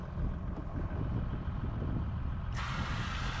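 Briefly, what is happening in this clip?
Water jetting out of an open stock-water pipe at a trough under high pressure.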